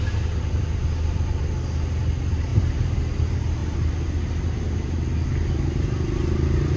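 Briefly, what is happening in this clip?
Steady low motor rumble, like a running engine.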